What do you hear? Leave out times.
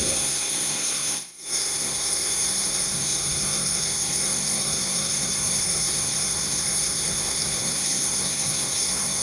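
20 mm three-insert indexable shoulder end mill (WIDIA Victory Shoulder Mill 11) milling 4140 (42CrMo4) alloy steel at about 3,200 rpm. It makes a steady high-pitched cutting hiss over a steady low tone that matches its tooth-passing rate.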